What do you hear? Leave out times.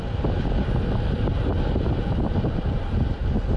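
Steady, loud wind rush over the microphone of a camera on a moving bicycle.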